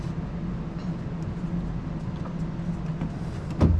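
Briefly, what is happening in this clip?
Steady low mechanical hum, with scattered small plastic clicks and taps as a test light's probe is worked into a door wiring connector.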